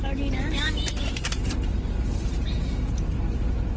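Steady low rumble inside a car cabin with the vehicle running, with faint voices and a few light clicks in the first second and a half.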